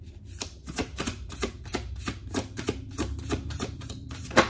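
A tarot deck being shuffled by hand: a quick, uneven run of soft card clicks and flicks, several a second, with one sharper snap of the cards near the end.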